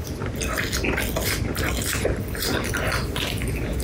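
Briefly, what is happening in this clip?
A person biting and chewing a soft, stretchy Japanese marshmallow stick.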